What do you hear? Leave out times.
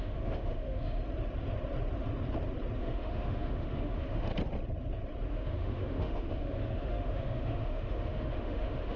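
Ride noise from a bicycle on a paved street: steady wind on the bike-mounted microphone and low tyre-and-frame rumble, with a few sharp clicks.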